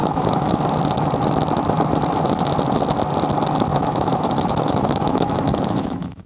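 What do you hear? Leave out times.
Metal lathe running steadily with a constant whine while it turns a small valve part in its chuck.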